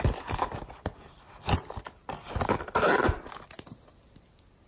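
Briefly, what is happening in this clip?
Small hard-plastic toy containers being handled and opened by hand.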